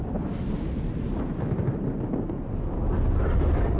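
A loud, dense rumbling noise with heavy bass, swelling louder near the end.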